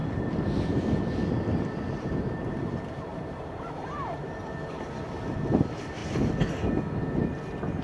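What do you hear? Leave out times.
Gusty wind on the microphone over a low, uneven rumble across the water.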